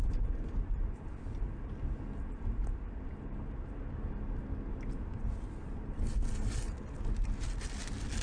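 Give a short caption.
Low road and engine rumble inside a moving car's cabin, surging louder at times.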